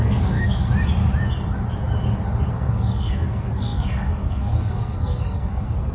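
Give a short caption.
Outdoor rural ambience: scattered short bird chirps and a few brief whistled notes over a steady high-pitched insect-like drone.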